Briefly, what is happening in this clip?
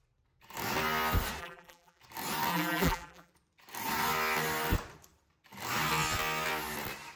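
Hukan RH2900BL brushless cordless rotary hammer in chisel mode, hammering a flat chisel bit into a plastered brick wall.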